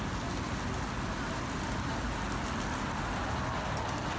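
Steady street-stall background noise: a low rumble with a hiss over it and a few faint clicks, with no single event standing out.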